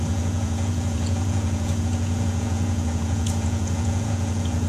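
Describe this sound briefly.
A steady low hum from a running appliance, with a few light clicks of a metal fork against a plate.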